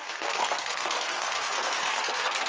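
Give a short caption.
Several paintball markers firing Reball reusable rubber balls in rapid strings, the shots overlapping into a dense, unbroken rattle.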